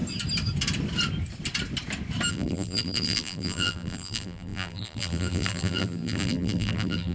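Purple martins calling in many short, high chirps over a steady low rumble.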